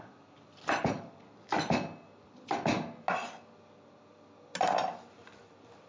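Chef's knife chopping fresh red chillies on a wooden chopping board: sharp knocks of the blade on the board at an uneven pace, often in quick pairs about once a second, the loudest pair about five seconds in.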